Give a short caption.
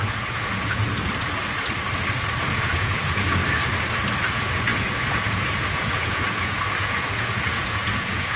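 Heavy rain falling steadily on tree foliage and a paved yard, an even hiss.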